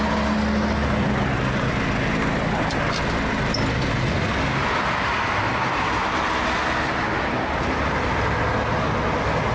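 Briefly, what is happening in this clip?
Street traffic.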